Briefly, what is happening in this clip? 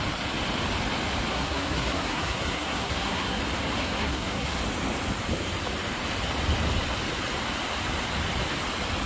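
Floodwater pouring over a river weir.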